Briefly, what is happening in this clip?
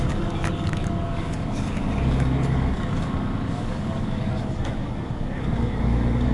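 Mercedes-Benz Citaro G articulated city bus standing at a stop with its rear-mounted engine idling steadily.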